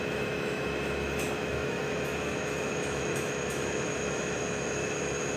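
Steady machine hum with a few constant whining tones, from shop machinery or ventilation, with a few light clicks now and then.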